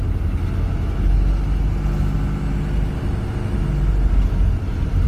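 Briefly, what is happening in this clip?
Car driving along a winding road, heard from inside the cabin: a steady low rumble of engine and tyres.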